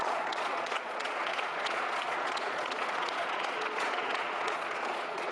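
Crowd of spectators applauding, steady dense clapping throughout, with a short pitched call just after it begins.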